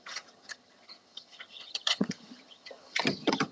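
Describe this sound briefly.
Scattered clicks, knocks and rattles of fishing gear being handled.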